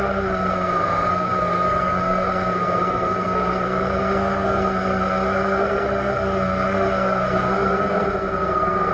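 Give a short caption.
Blade 350 QX quadcopter's four electric motors and propellers whining steadily, recorded close up from the camera on the airframe. The pitch wavers slightly as the throttle changes.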